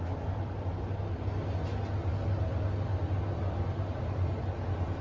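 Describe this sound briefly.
Heights elevator car riding between the platform and mezzanine: a steady low hum and rumble from the running elevator, with a few light clicks.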